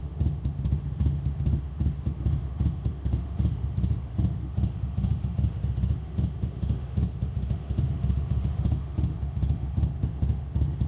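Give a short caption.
Buell motorcycle's V-twin engine idling steadily, with a fast pulsing exhaust beat.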